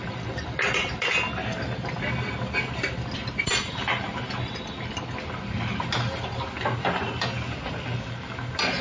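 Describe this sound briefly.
Thekua deep-frying in hot oil in a steel kadhai, a faint steady sizzle, broken by several sharp clinks of a steel slotted spoon against the pan.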